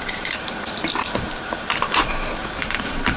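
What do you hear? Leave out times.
Scattered light clicks and ticks of a small hand screwdriver working metal screws on a graphics card's water block and backplate.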